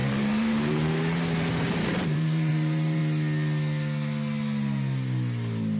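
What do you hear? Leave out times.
KTM 1290 Super Duke R's V-twin engine with an Akrapovic silencer, running on a rear-wheel dyno. It runs steadily at low revs.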